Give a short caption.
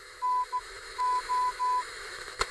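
Morse code: a single steady beep tone keyed on and off in groups of short and long beeps, over a continuous bed of radio static hiss.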